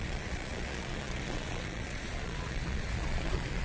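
Steady sea noise from choppy water washing along a rocky shore, mixed with wind rumbling on the microphone; no distinct events.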